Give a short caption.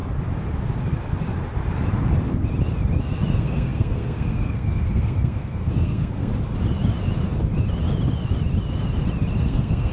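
Wind rumbling on the microphone of a moving car.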